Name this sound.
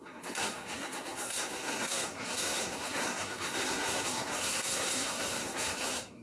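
frying pan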